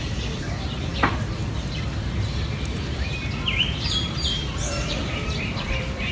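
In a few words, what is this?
bird chicks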